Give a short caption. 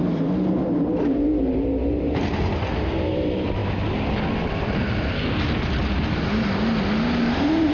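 Onboard sound of a USAC sprint car's V8 engine on a dirt oval qualifying run.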